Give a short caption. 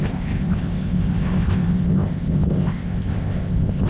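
Steady low hum of a fishing boat's machinery, with wind buffeting the microphone and sea water washing alongside.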